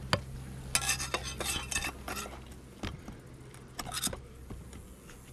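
Metal hive tool scraping and clicking against the wooden base of a beehive and a wooden shim while levelling the hive: a sharp click, then a run of rasping scrapes, and another short burst of scrapes about three and a half seconds in.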